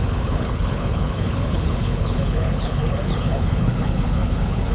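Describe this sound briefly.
City street traffic: a steady low rumble of car engines and tyres going by.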